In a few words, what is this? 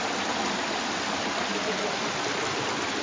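stream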